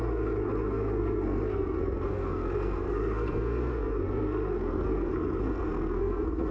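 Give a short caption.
Dirt bike engine running hard under throttle during a cross-country race.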